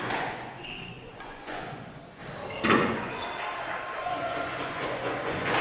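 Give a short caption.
Squash rally.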